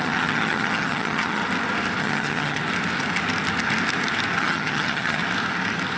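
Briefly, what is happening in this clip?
00-gauge model trains running on the layout, a steady mechanical running sound.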